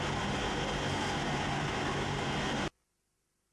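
Steady loud rushing noise with a faint low hum, cutting off abruptly about three seconds in to near silence.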